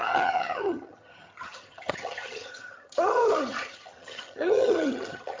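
Bath water splashing and sloshing in a bathtub as a plush toy is dunked and moved through it, with several drawn-out, rising-and-falling wordless voice-like squeals over it and a single sharp click about midway.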